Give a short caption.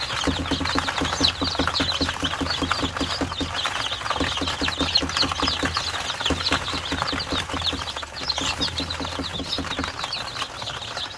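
A brooder full of newly hatched upgraded native chicks peeping constantly, many high chirps overlapping.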